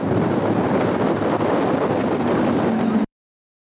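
Lamborghini Aventador's V12 running in city traffic, heard as a dense rumbling haze with street noise and wind on the microphone; the sound cuts off abruptly about three seconds in.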